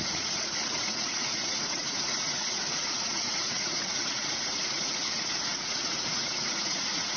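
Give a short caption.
Small stream pouring out of an opening in a stone wall and splashing down into a narrow channel: a steady rushing splash.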